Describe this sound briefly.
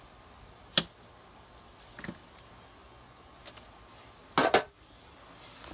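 Vinyl soffit panels being pried loose with a flat metal tool: scattered sharp clicks and cracks over a steady low background noise, the loudest crack coming late.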